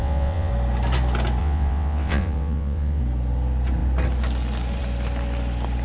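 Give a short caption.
Diesel engine of a compact earthmoving machine running steadily.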